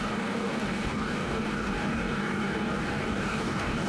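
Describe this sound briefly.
Toyota Land Cruiser 60 Series driving along a sandy dirt track: steady engine and tyre noise heard from inside the cabin.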